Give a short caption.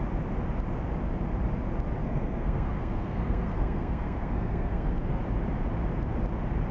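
Steady, loud rushing noise with a deep rumble underneath, even throughout.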